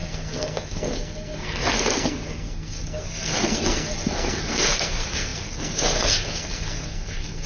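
Wood shavings, mostly oak, pouring out of a sack into a plastic tub in several short rushes, with the sack rustling as it is shaken and tipped.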